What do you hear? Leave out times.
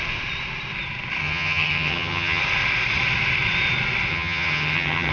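Wind rushing over a GoPro's microphone during parachute flight under an open canopy, a steady rumbling hiss that swells and eases.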